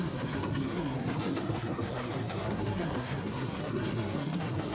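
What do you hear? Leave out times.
Steady, loud rumbling noise of a moving vehicle's interior, picked up by a phone's microphone.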